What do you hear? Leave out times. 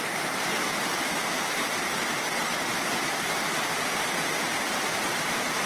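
Waterfall cascading over rock, a steady rush of falling water.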